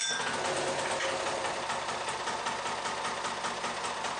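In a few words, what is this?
engine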